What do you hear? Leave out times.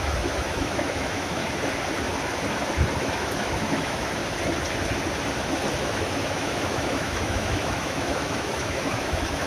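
Tropical rain falling steadily, an even hiss of water with no let-up and no single drops or thunder standing out.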